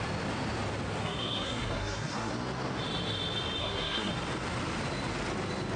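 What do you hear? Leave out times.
Busy street traffic: cars, motorcycles and jeepneys running past at close range, with a steady engine hum.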